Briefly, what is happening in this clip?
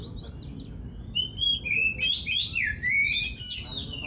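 Oriental magpie-robin (kacer) singing.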